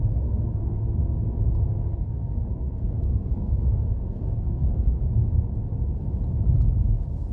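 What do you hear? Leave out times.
Steady low rumble of a car's engine and tyres on a snow-covered highway, heard from inside the cabin, with faint engine tones slowly drifting in pitch.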